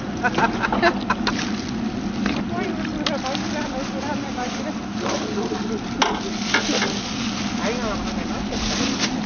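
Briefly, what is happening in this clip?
Ongoing Korean conversation over a steady hiss from the burners under large steel soup pots.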